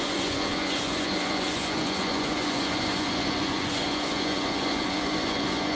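Pressure washer running steadily while its 40-degree nozzle rinses foam off a car, a constant motor hum under the hiss of the water spray. It starts abruptly and cuts off abruptly.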